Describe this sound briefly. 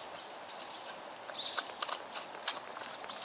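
Irregular metallic clicks and clinks of a folding single-burner camping stove being put together, each tap short with a slight ring.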